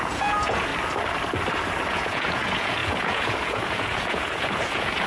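Loose limestone rocks clattering and knocking in a quarry as they are worked and shifted: a dense, irregular run of small stone impacts.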